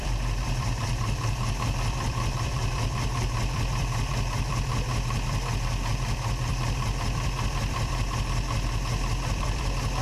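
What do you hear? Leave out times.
Vintage car's engine running steadily at low speed, a deep even rumble with no revving, heard close up from the car's hood.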